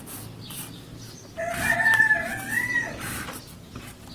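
A rooster crowing once, faintly, a drawn-out call of about a second and a half.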